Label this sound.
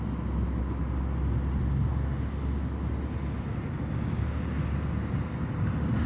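quadcopter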